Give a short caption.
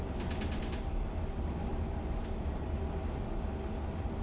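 Cab interior of a Gillig Advantage low-floor transit bus under way: a steady deep rumble with a steady whine from the drivetrain.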